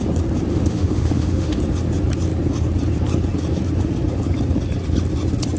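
Wood fire burning in a brick rocket stove: a steady low rumble of the draft pulling through the fire, with scattered light crackles from the burning sticks.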